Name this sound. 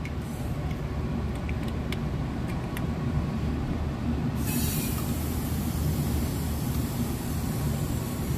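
gas hiss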